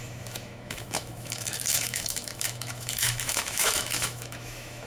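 Foil wrapper of a 2017 Panini Elite Extra Edition baseball card pack crinkling as it is torn open. The crackling comes in a run of sharp strokes, loudest about two to four seconds in.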